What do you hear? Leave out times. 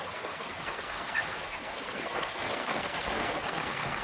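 Steady rushing road noise of a bullock cart race, recorded from a vehicle moving alongside the carts: wind and road noise with no single clear source standing out.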